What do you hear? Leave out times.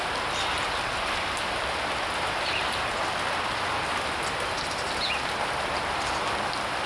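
Steady rain falling.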